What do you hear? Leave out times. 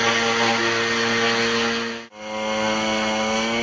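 Eachine E150 RC helicopter's electric motor and rotor whining steadily.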